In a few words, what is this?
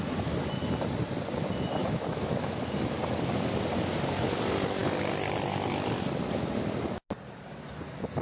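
motorcycle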